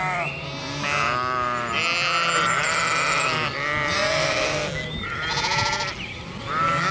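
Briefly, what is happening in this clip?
A flock of sheep bleating, many overlapping wavering baas one after another with short gaps between them.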